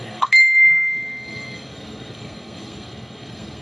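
A single bright bell-like ding, a short rising swish followed by a sharp strike whose clear ringing tone fades away over about a second, over a steady low background rumble.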